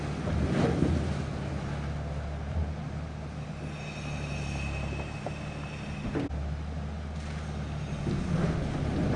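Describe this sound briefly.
Tracked excavator's diesel engine running.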